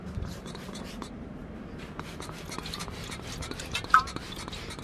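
Hand-held trigger spray bottle squirting onto hair in a quick run of short, hissy spurts. A short high squeak stands out about four seconds in.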